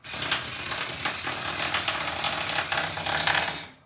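Whoopee cushion being squeezed flat, letting out one long fart noise: a rapid rasping flutter that lasts about three and a half seconds and fades as the air runs out.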